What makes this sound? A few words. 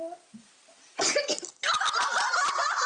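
laughter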